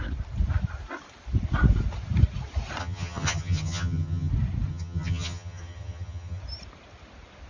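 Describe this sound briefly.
A dog breathing and panting close to the microphone, over irregular low rumbling and a few sharp clicks.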